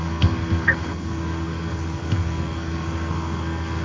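Steady low electrical hum and faint hiss of an open conference-call audio line, with a few faint clicks in the first half.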